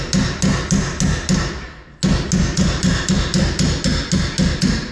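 A hand hammer striking rapidly at a travel trailer's leaf-spring suspension, knocking the old plastic bushings out, about four blows a second. The hammering pauses briefly about two seconds in, then resumes.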